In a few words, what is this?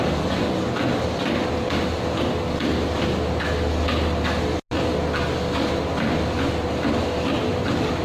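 treadmill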